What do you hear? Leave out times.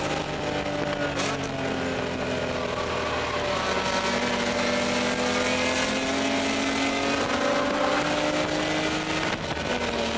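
Spec E30 BMW race car's inline-six engine heard inside the stripped cabin, running hard under racing load. The revs climb and fall over and over.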